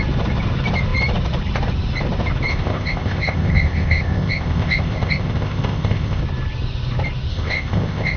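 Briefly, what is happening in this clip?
A small fishing boat's engine drones steadily under way while a pot line is hauled aboard.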